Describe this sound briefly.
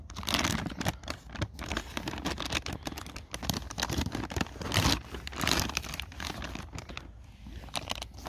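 An MRE entrée pouch being pulled out of its flameless ration heater bag.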